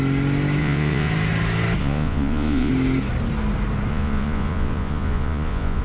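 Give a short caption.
Turbocharged BMW M52 inline-six in an E30, heard from inside the cabin as the car accelerates through the gears. The engine note climbs with each pull and drops at each upshift, several times over.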